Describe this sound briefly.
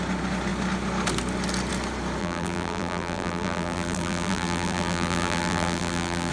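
The small gasoline engine of a pitman arm wood splitter running steadily.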